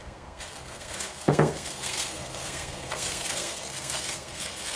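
Thin clear plastic bag crinkling and rustling as it is shaken out and opened up by hand, with one brief louder sound about one and a half seconds in.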